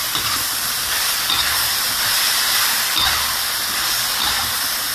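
Sliced pork and julienned carrots sizzling in oil in a wok, stirred with a spatula, with a few sharp clicks of the spatula against the wok.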